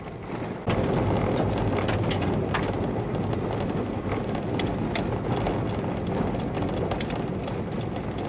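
Car interior road noise while driving on an unsealed road: a steady rumble of tyres on gravel with scattered ticks of small stones, rising suddenly in level a little under a second in.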